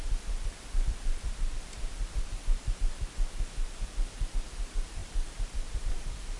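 Wind buffeting the camera's microphone: an irregular low rumble of uneven thumps, with nothing else standing out.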